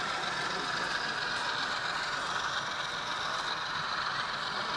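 Model freight train running past on a layout, heard under the steady din of a busy exhibition hall.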